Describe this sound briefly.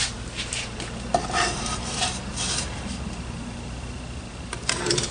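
Metal spatula scraping and clinking against a cast-iron Dutch oven as baked squash halves are lifted out.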